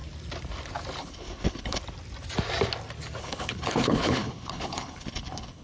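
Freshly caught catfish flopping in a plastic tub: scattered light taps and slaps, with a short cluster of louder thumps about three and a half seconds in.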